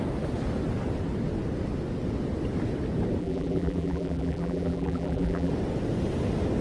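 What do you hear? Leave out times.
Ocean surf washing steadily: an even, low rush of noise with only slight swells and no single wave standing out.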